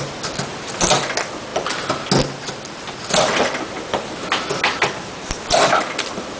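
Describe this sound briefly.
Folding knife with an S30V steel blade carving shavings off a wooden post.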